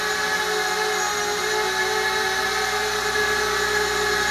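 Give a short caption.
Eachine Falcon 180 racing quadcopter's brushless motors and propellers whining steadily in a hover, the pitch wavering slightly as the throttle shifts.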